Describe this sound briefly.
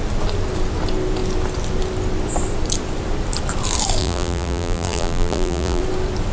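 Close-up biting and chewing of crispy fried chicken nuggets: crunchy crackles of the breaded coating between steadier chewing sounds.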